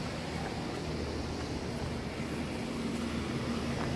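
A steady low hum with a wash of noise: outdoor background ambience, mechanical in character.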